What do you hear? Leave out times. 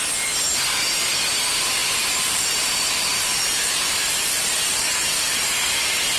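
Angle grinder with an abrasive disc running against steel fire escape stair treads, grinding off old paint and rust. A loud, steady, high-pitched grinding hiss.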